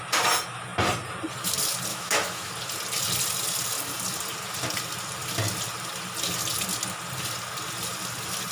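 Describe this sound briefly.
Kitchen range hood exhaust fan running steadily, a rush of air over a low motor hum. A few short clicks break in now and then.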